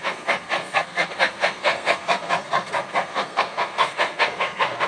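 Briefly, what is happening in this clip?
Steam locomotive working a train, its exhaust chuffs in a regular beat that quickens as it gathers speed, with steam hiss.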